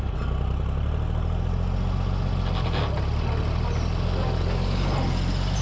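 Tractor engine running steadily, driving an Oliver 520 small square baler that is turning over empty, its mechanism running with it.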